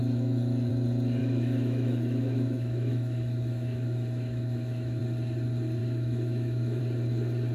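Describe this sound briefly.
Tormek T4 sharpener's motor running with a steady hum while a knife edge is stropped on its leather honing wheel.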